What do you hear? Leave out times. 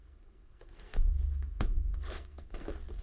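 Plastic shrink wrap being slit with a small cutter and torn off a cardboard trading-card hobby box, crinkling, with several dull thumps as the box is handled.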